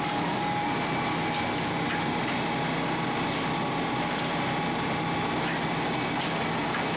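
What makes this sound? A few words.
sawmill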